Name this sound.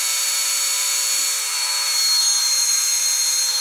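drill pump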